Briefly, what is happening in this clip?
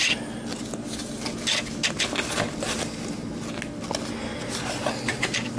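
Pokémon trading cards handled in the hands: cards slid and flicked against one another, giving several short, irregular rustles and snaps.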